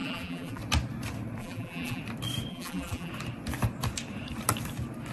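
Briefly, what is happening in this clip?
Laptop bottom cover being set on the chassis and pressed down by hand, giving scattered light clicks and taps as it seats into place.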